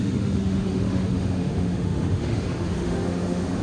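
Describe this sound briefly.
Motorcycle engines of a riding pack cruising at highway speed: a steady engine drone whose pitch drifts slowly up and down.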